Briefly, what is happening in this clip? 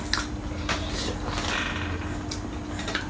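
Eating sounds: many short, irregular clicks and clinks of a bowl and utensils being handled at the meal, over a faint steady hum.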